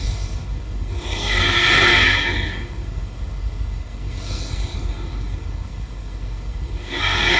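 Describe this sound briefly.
A woman's slow, deliberate breathing, faint: two long exhales.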